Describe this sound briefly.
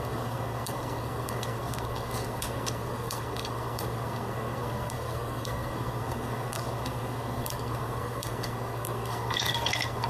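Fresh Thai basil and herb sprigs being stripped and snapped by hand.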